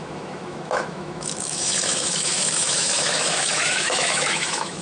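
Chicken broth poured in a steady stream from a glass pitcher into a rice cooker's metal inner pot over rice, a splashing pour of about three and a half seconds that stops near the end. A light knock comes about a second in, before the pour starts.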